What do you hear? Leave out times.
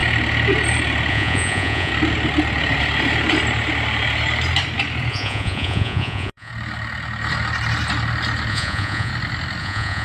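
Diesel farm tractor engine running steadily under load as it tills a field, heard from a distance.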